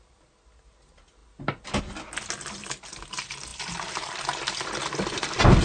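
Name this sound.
liquid pouring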